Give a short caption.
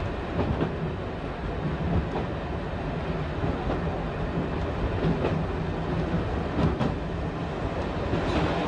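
Diesel multiple unit heard from the driving cab while under way.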